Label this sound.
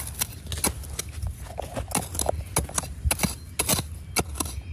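knocking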